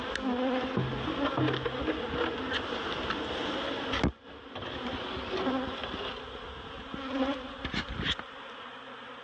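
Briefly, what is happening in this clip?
A large colony of honeybees buzzing close up, a steady hum, with sharp knocks and bumps now and then.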